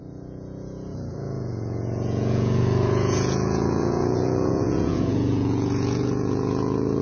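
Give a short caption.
Motorcycle engine running and accelerating under way.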